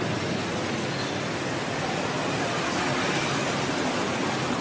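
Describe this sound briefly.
Steady city street traffic noise, an even rushing hum with no single sound standing out.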